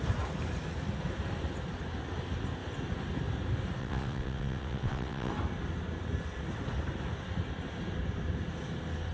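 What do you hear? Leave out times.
Caterpillar 320D hydraulic excavator's diesel engine running steadily as the machine works.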